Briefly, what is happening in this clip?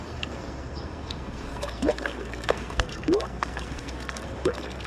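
Small stream running.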